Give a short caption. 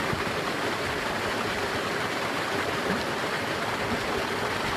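Mountain water running over rock.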